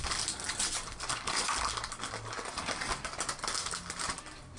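Foil wrapper of a Magic: The Gathering booster pack crinkling as it is torn and pulled apart by hand, dying down near the end.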